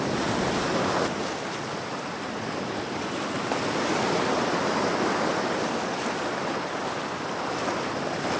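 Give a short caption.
Ocean surf.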